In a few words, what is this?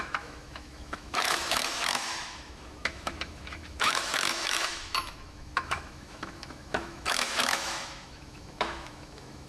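impact driver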